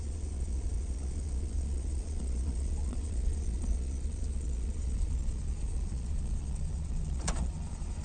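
A campervan driving: a steady low rumble of engine and road noise, with two short sharp clicks near the end.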